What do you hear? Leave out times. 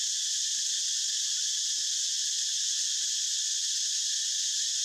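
Steady, high-pitched insect chorus that continues without a break.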